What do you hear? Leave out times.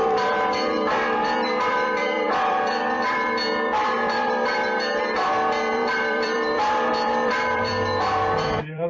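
Russian Orthodox bell ringing: a set of fixed bells rung by pulling ropes tied to their clappers. The smaller bells strike in a quick, dense rhythmic pattern over the ringing of the larger ones.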